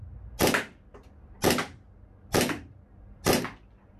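Double Bell 2011 Hi-Capa green-gas blowback gel blaster pistol firing five single shots about a second apart, each a sharp crack. The shots clock around 300 to 320 feet per second.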